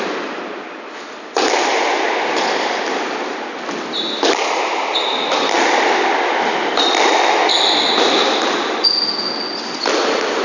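A squash rally in the court: the ball is struck by rackets and cracks off the walls about once a second, each hit ringing in the hard-walled court. Sneakers squeak in short high chirps on the wooden floor as the players lunge and turn.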